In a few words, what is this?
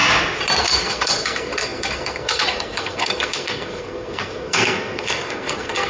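grain mill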